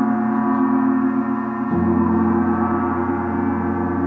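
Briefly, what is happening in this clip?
Oetken Sedna 28-inch planetary gong played with a soft mallet.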